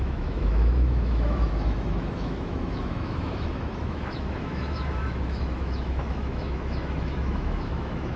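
Urban outdoor ambience: steady traffic noise with a heavy low rumble, and a few short high chirps in the middle.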